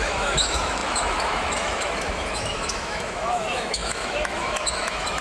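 Live sound of a basketball game in an arena: crowd noise and voices, with the ball bouncing on the court.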